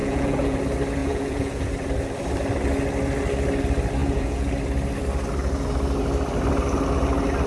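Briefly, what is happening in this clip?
An engine running steadily, a constant low rumble with a held hum.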